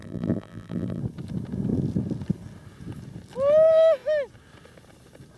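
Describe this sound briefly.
A person's high, shouted whoop.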